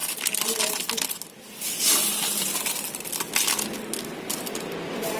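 Hailstones dropped by hand into a tank, clicking and clattering onto a bed of hail, with a short lull about a second in.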